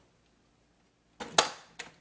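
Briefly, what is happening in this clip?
A few short clicks and knocks from an EVGA GeForce GTX 1070 FTW graphics card and its PCIe power cables being handled inside a PC case.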